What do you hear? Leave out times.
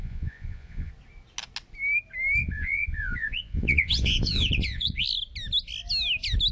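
White-rumped shama singing in several bursts of rapid, repeated whistled notes and quick sweeps, with pauses between phrases. Sharp clicks and low thumps are heard throughout.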